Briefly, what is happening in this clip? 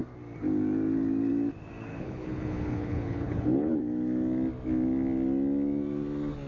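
Motorcycle engine revving hard under throttle, the note cut off and dropping sharply several times and climbing again each time as the throttle is chopped and reopened.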